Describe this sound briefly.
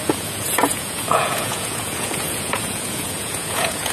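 Light clicks and clinks of cooked mussel shells, a machete blade and a bamboo stick knocking against a metal wok as it is tipped to drain off the cooking water.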